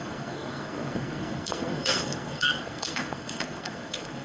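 A metal spoon clinking lightly against a bowl during eating: a string of short, sharp clinks, some with a brief ring, starting about one and a half seconds in.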